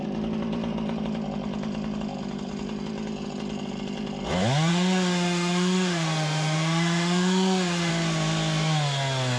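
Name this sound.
chainsaw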